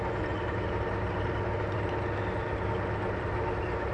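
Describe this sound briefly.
Metal lathe running while a twist drill in the tailstock chuck is fed into the spinning workpiece, drilling a deep bore: a steady machine hum with several constant whining tones.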